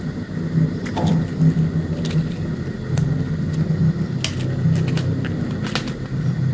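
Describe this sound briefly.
A steady low rumble, with scattered light clicks and taps as cardboard matchboxes bound with rubber bands are handled and set down on a tiled floor.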